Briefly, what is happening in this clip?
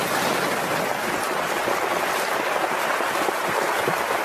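Muddy floodwater rushing steadily across a highway's asphalt in a broad, shallow sheet carrying mud and rock debris: a flash-flood debris flow over the road.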